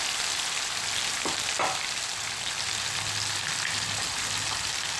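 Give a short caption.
Fish steaks shallow-frying in hot oil in a nonstick pan.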